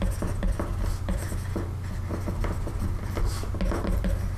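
Stylus writing on a tablet's glass screen: an irregular run of quick, light taps and scratches as words are handwritten.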